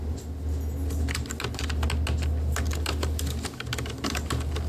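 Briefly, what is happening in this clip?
Typing on a computer keyboard: quick keystrokes in irregular bursts with short pauses, over a steady low hum.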